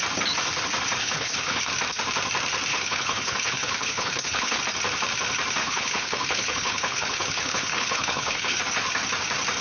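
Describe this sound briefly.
Forging power hammer running and striking a red-hot iron bar in steady, rapid blows.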